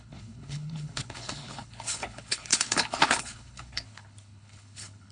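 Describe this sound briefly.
Metal clicks and clinks of a hand tool working on a pickup's front brake caliper and hub.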